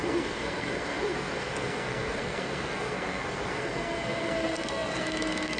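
Great Western Railway passenger train passing at speed: a steady rumble of wheels on rail, with a steady tone coming in partway through and rapid clicking near the end.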